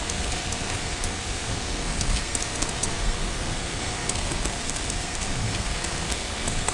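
Light, scattered computer keyboard keystrokes over a steady faint hiss.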